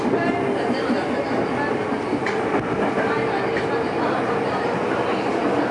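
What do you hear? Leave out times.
Electric commuter train pulling away and gathering speed, heard from inside the carriage: the motor whine rises steadily in pitch over the running rumble of the cars. Occasional clicks come from the wheels.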